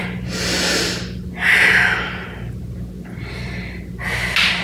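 A woman breathing audibly as she catches her breath after exertion: a few slow breaths in and out, with a short click near the end. A faint steady hum runs underneath.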